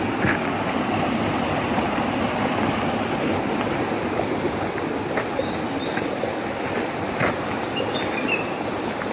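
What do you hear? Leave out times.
Rural outdoor ambience.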